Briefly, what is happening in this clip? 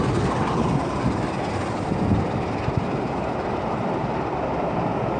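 Passenger coaches of a steam-hauled train running past below, wheels rumbling steadily on the rails.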